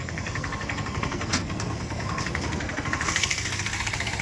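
Vehicle engine idling close by, with a steady, rapid, even beat. A single sharp click about one and a half seconds in.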